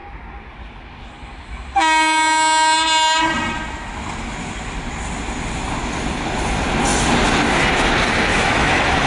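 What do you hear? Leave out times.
Freight train hauled by WAG-9 and WAG-7 electric locomotives.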